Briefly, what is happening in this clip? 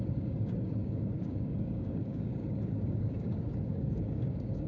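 Steady cabin noise of a jet airliner on final approach: a constant low rumble of engines and airflow, with a faint steady hum.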